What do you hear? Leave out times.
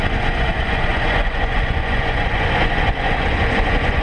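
Motorcycle riding at a steady cruising speed: the engine runs evenly under a heavy rumble of wind and road noise on the mounted camera's microphone.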